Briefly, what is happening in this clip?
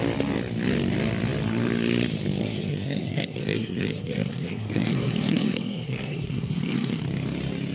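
Motocross dirt bike engine being ridden hard round a dirt track, revving up and down through the gears.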